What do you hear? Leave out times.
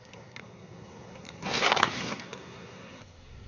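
Car tire rolling over and crushing one object after another: paper and plastic food packaging crackling, crunching and splitting under the weight.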